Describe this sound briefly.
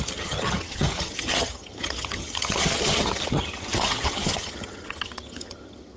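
Footsteps crunching on loose rocks, gravel and dry leaves, with brush rustling, as someone walks over rough ground.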